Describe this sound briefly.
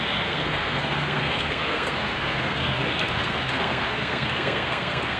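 Steady rain falling on a wet gravel road and on leaves, with a few short bird chirps here and there.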